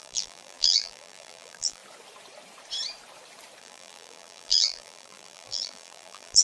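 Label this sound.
seedeater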